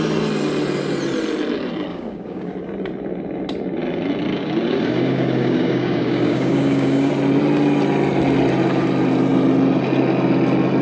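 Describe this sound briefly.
Sense Innovations ESS One sound unit in an RC model tractor playing a simulated diesel engine through its small speaker.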